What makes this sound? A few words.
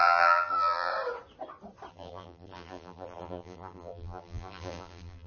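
chicken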